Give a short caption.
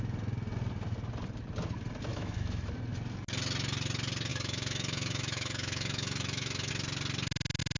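Motorcycle tricycle engine running during the ride.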